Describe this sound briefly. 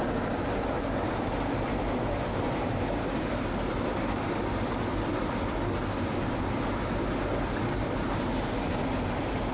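Fast-flowing, swollen river water rushing past a rocky bank.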